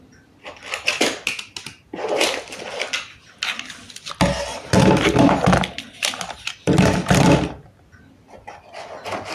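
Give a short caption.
Plastic 8mm film reels and cardboard film boxes being handled and set down on a wooden table: irregular knocks and clacks mixed with rustling of cardboard.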